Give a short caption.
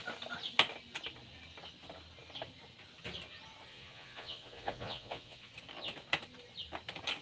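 Plastic parts of an Epson L360 printer's print-head carriage being handled and pressed back into place.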